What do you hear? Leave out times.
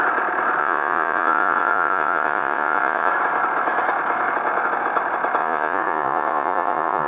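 Dirt bike engine running steadily at a distance as the bike climbs a grassy slope, a faint even drone.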